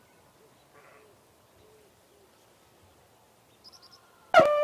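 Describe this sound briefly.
Sheep bleating faintly.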